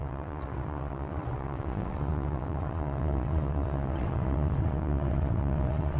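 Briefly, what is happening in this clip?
Road traffic on a highway: a steady rush of passing vehicles.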